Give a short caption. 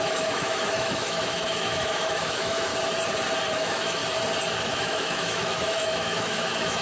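A metal lathe spinning a Mazda 13B rotary engine's eccentric shaft while an abrasive belt runs against its journal, polishing it without taking metal off.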